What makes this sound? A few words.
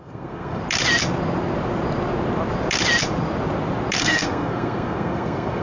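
camera shutter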